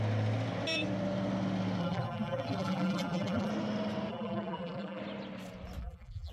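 Old pickup truck's engine running as it pulls away, with a short horn toot about half a second in. The engine sound fades as the truck drives off near the end.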